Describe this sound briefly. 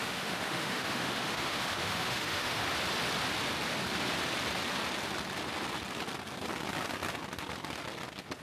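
A huge barrage of firecrackers going off in a rapid, continuous crackle.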